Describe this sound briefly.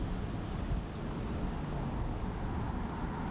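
Wind buffeting the microphone: a steady, loud low rumble of noise that flutters continuously, with no engine tone in it.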